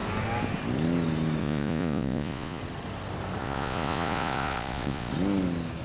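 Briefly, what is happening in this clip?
Yamaha XSR700 parallel-twin engine revving up and dropping back again and again as the motorcycle is ridden through tight practice turns.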